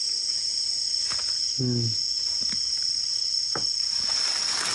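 Crickets trilling steadily at a high pitch. About two seconds in there is a brief low hum, and near four seconds a faint click.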